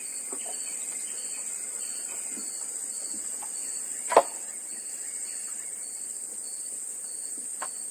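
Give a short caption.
Steady high-pitched chorus of crickets and other insects.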